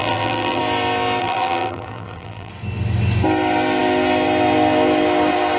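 The air horn of a BNSF GE ES44DC diesel locomotive sounding for a grade crossing. It gives a blast of about two seconds, a short break, then a long blast that begins about three and a half seconds in.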